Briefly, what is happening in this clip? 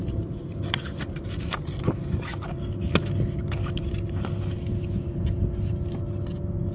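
A cardboard watch box being opened and handled: scattered scrapes, rubs and taps of the stiff card lid and flaps under the fingers, over a steady low rumble with a faint continuous hum.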